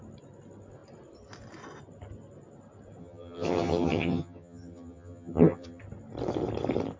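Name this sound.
drinking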